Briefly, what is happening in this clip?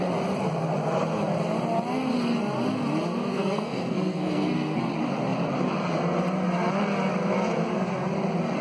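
Several small open-wheel race cars running laps on a dirt oval, their engines revving up and easing off in overlapping, wavering pitches.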